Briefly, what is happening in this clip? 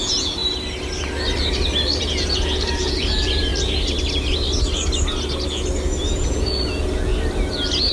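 Dawn chorus: many songbirds singing at once in overlapping chirps and trills, over a faint steady hum.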